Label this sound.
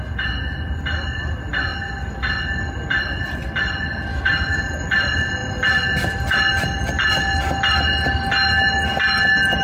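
train bell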